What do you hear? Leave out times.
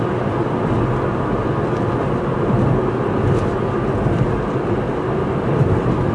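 A car driving, heard from inside the cabin: steady low road and engine noise.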